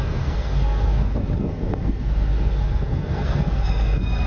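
Diesel passenger train approaching with a steady low rumble; about three-quarters of the way in, its horn begins to sound as a steady chord of several high tones.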